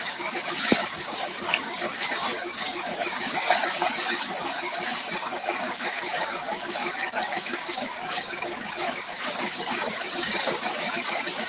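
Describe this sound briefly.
Water jet from a hose spraying onto a tractor-mounted rotavator, a steady hiss.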